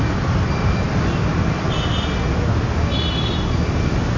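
Steady low rumble of outdoor background noise, with two brief high tones about two and three seconds in.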